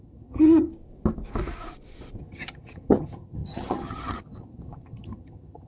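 A person drinking from a plastic drink bottle: a few sharp clicks and knocks of the bottle being handled, and two hissy spells of sipping and swallowing, with a short hum of voice under a second in.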